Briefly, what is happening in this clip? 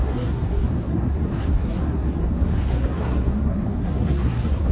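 Steady low rumble of wind noise on the microphone, with a few faint rustling clicks.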